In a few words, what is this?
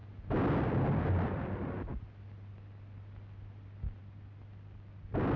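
naval gun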